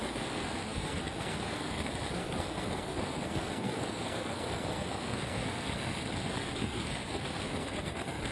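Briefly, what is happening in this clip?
Race car at speed on a circuit, heard through a camera mounted outside on its bonnet: heavy wind buffeting on the microphone and road roar largely cover the engine.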